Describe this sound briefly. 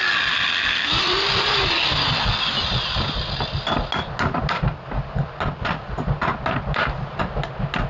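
Angle grinder grinding the metal casing of an electric water-pump motor.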